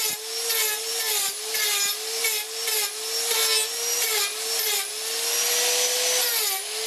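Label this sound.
angle grinder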